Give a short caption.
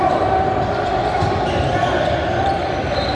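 Game sounds of a basketball being dribbled on a hardwood gym floor, with many short knocks of the ball and feet, under indistinct shouting and chatter from players and spectators, echoing in a large gym.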